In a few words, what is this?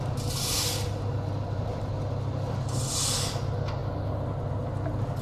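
packing machine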